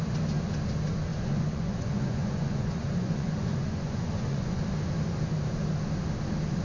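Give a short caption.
Steady low drone inside an airliner's cockpit on final approach: engine and airflow noise with a constant hum and no change in pitch or level.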